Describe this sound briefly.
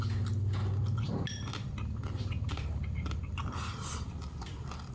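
Close-up chewing of crisp fried pork belly with rice, the puffed crackling skin crunching in many sharp little clicks.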